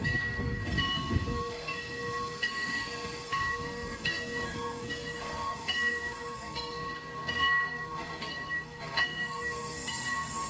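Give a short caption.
Steam locomotive with steam up, hissing with a steady multi-tone whine and faint regular ticking while it is slowly turned on a turntable.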